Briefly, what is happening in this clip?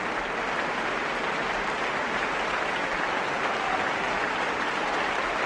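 Large concert audience applauding, a dense, steady clapping that neither builds nor fades.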